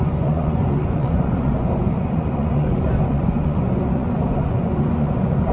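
Interior running noise of a Siemens Inspiro metro train travelling at speed: a steady low rumble of wheels on rail with a steady low hum.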